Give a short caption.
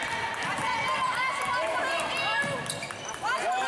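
Basketball game on a gym's hardwood court: a ball dribbling and bouncing on the floor, mixed with players and spectators calling out, in an echoing hall.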